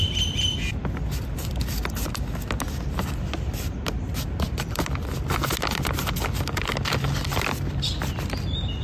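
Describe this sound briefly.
Birds chirping now and then over a steady low rumble.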